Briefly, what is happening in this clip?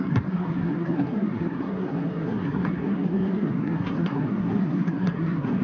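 Miniature ride-on railway train running steadily along its narrow-gauge track, heard from a riding car: continuous running noise of the small locomotive and the cars' wheels on the rails, with a faint steady low hum.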